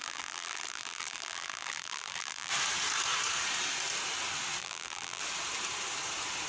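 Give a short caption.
A model train hauling blue 14-series coaches rolls along plastic viaduct track.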